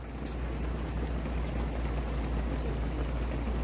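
Steady rain falling, heard as an even hiss that swells over the first second and then holds.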